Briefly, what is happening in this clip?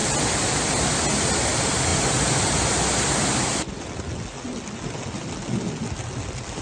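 Muddy floodwater rushing in a torrent.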